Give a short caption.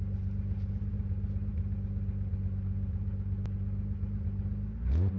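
BMW E30 M20B27 2.7-litre straight-six 'eta' engine heard at the tailpipes of its Supersport exhaust with twin 76 mm tips.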